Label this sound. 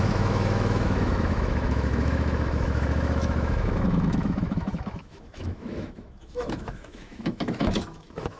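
tractor engine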